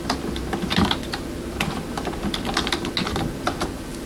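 Computer keyboard typing: faint, irregular key clicks.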